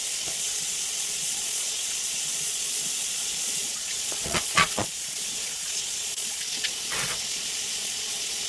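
Bathroom sink tap running steadily while a face is washed, with a few louder splashes of water about halfway through. The water shuts off suddenly near the end.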